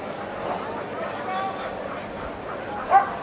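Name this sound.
dog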